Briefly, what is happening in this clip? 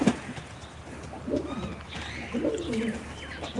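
Domestic pigeons cooing, many low warbling coos overlapping one after another.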